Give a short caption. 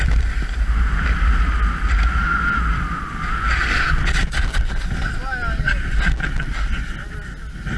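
Wind noise on a body-mounted camera's microphone while snowboarding downhill, with the board scraping over snow.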